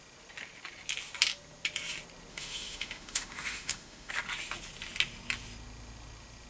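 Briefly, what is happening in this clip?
Light metallic clicks and clinks of a small wire fishing rig, its wire arms, clips and spinner blade knocking together as it is handled and fastened by hand. The clicks come at irregular intervals, with a few sharper clinks.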